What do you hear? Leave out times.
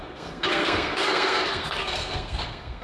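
Metal gym equipment clanking.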